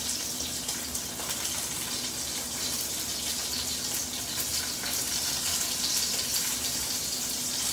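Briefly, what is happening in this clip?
Salmon fillet searing skin side down in olive oil in a frying pan: a steady sizzle with fine crackling, over a faint low hum.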